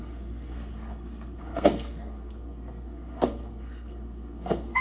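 Light knocks and pats as a toddler handles woven placemats and pats them against a tile floor beside an open drawer, the loudest about one and a half seconds in, over a steady low hum. A brief high squeal from the child near the end.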